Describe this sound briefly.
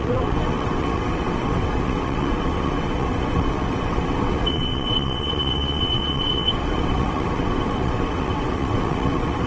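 Steady cockpit noise of a jet in flight: an even rush of airflow and engine drone.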